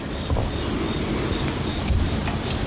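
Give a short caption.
Light metallic clicks and clinks as rusty steel coil springs are handled and held against a metal fork, with a few dull knocks.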